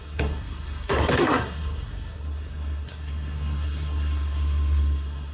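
A few hard knocks and a clatter of handled objects, the loudest cluster about one and a half seconds in, then a faint click, over a low steady rumble.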